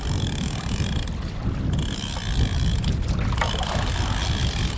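Steady low wind rumble buffeting the microphone aboard a small fishing boat at sea.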